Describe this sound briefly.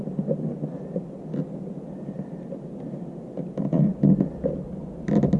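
Rustling and small clicks of electrical wire being handled and pushed into a plastic outdoor electrical box.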